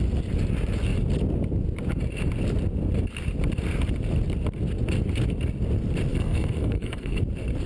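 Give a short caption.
Wind buffeting the camera microphone and skis hissing and scraping over packed snow on a fast downhill run, with frequent short edge scrapes.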